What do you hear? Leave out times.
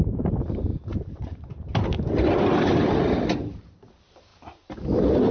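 Footsteps on a pavement with handling knocks.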